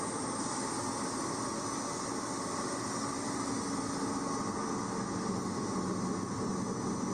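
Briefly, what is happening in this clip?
Peerless HS28HD triple roller bar dough mixer running empty: a steady hum from its electric motor and belt drive, with several held tones.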